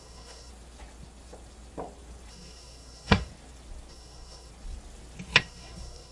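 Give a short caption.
Kitchenware knocking.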